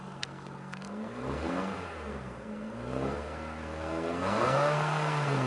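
Renault Twingo RS's naturally aspirated 1.6-litre four-cylinder engine, heard from inside the cabin, revved twice from idle while parked. The second rev, about halfway through, goes higher and louder than the first before dropping back to idle.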